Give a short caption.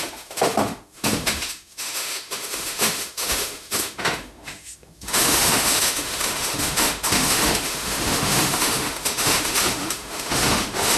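Plastic shopping bag and plastic-wrapped grocery packages rustling and crinkling as they are handled.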